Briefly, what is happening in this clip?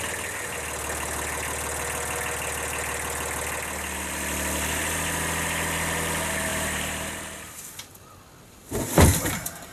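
Kubota B7100 compact tractor's three-cylinder diesel engine running while its front loader works, the engine note stepping down and back up a few times.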